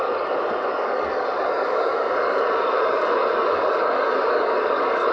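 CB radio static: a steady hiss from the radio's speaker between transmissions, with no voice on the channel.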